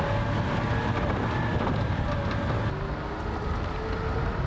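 Small utility truck driving over a grassy dirt track, heard from inside the cab: the engine runs steadily under a loud, even driving noise.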